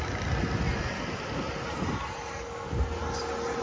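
Road traffic: a steady engine hum with a low rumble underneath, and a couple of soft thumps about three seconds in.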